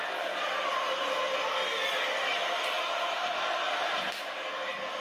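Steady roar of a large stadium boxing crowd on the fight broadcast, with a commentator's voice faintly beneath it.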